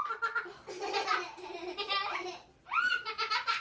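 Young children laughing and giggling in high-pitched bursts, one long run of laughter and then a second shorter one near the end.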